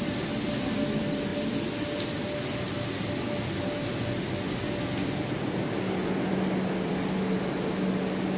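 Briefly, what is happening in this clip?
Metro train standing at a platform with its doors open, its onboard equipment giving a steady hum and rush of noise with a high steady whine throughout.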